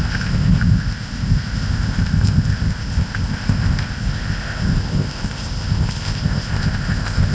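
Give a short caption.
Wind buffeting an action camera's microphone on a Canyon Strive mountain bike descending a rocky gravel trail, with the tyres crunching and the bike rattling over stones.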